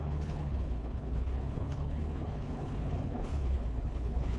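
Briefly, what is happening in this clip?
Onboard sound of a Scania N94UD double-decker bus on the move.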